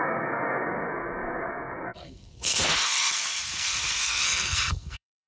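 Estes model rocket motor launching: a muffled rushing noise, then, after a cut, a very loud, sudden burst about two and a half seconds in as the motor fires and the rocket leaves the pad, followed by a fading hiss. The sound stops abruptly about five seconds in.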